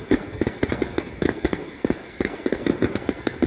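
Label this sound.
fireworks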